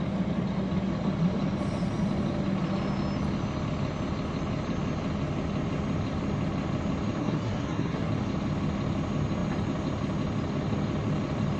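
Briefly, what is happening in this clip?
Caterpillar C13 diesel engine of a NABI transit bus, heard from on board.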